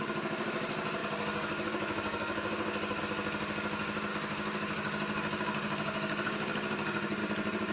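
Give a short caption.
A few clicks and a faint steady hum.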